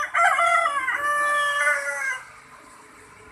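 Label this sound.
rooster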